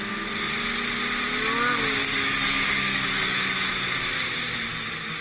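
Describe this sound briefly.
Snowmobile engine running steadily at trail speed.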